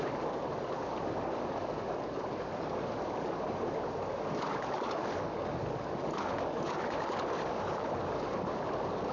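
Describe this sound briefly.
Steady rush of a shallow river running over a stony riffle, with a few brief louder noises now and then.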